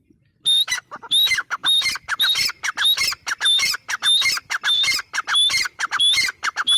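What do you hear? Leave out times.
Grey francolin calling.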